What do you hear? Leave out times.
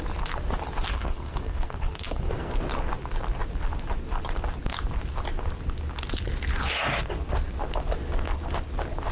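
Close-up mouth sounds of biting and chewing crispy-edged fried eggs: a run of small crunches and crackles.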